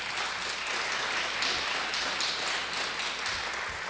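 Audience applauding, many hands clapping in a steady crowd applause that swells up in the first half second and then holds.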